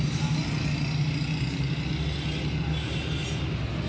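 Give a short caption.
Steady low rumble of motor-vehicle engines running, holding an even pitch throughout.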